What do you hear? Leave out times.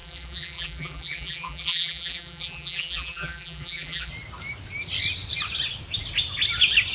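Steady, high-pitched chorus of insects.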